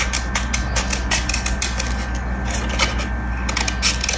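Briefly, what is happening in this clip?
Scissors cutting around a construction-paper circle: faint, quick snips and blade clicks in short runs with brief pauses between them.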